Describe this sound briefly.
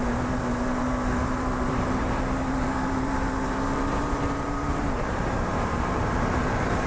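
Motorcycle engine running at speed under a steady rush of wind noise.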